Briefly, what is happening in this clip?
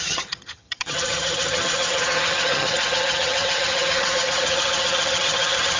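A few clicks.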